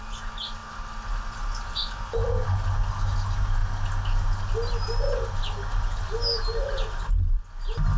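Anna's hummingbird at a close-miked feeder: a few short, high chip notes over a steady low hum. A run of short, low notes comes in the middle, and a louder low hum follows a brief dropout near the end.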